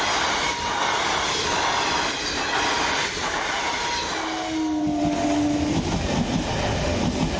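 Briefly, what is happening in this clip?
Passenger coaches of an Intercity Express rolling past a level crossing, with a rhythmic clickety-clack of wheels over rail joints and a thin steady squeal.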